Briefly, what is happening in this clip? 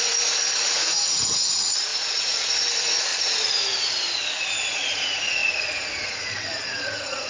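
A handheld electric disc cutter spins up to a high whine.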